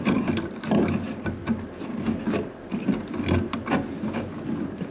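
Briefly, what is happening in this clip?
Irregular rubbing, scraping and clicking as stiff insulated electrical wires and plastic twist-on wire nuts are pushed around by hand inside a wall electrical box.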